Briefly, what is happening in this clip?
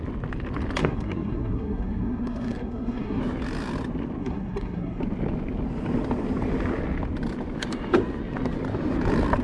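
Full-suspension e-mountain bike riding fast down a dirt trail: knobby tyres rumbling and crunching over the ground, with wind on the microphone and knocks and rattles from the bike over bumps.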